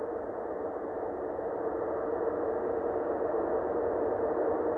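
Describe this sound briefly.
Ambient soundtrack drone: a steady, hazy hum held on one note, slowly growing louder.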